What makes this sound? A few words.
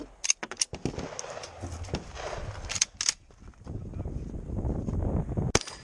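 gunfire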